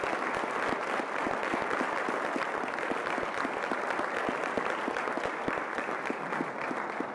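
Audience applause: many hands clapping densely and steadily, louder than the talk before it. It cuts off suddenly near the end.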